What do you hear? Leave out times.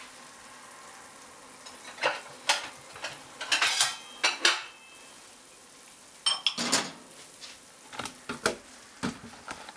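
Chopsticks clacking against a frying pan and a ceramic bowl.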